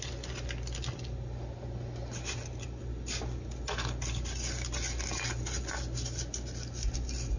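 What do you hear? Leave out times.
Crushed ice being handled and pressed by hand in a stainless steel bowl: scattered crunching and crackling with sharp clinks against the metal.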